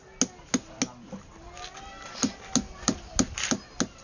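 Hand pliers clicking sharply as they work the edge of a rubber doormat, about three clicks a second, with a pause of about a second partway through.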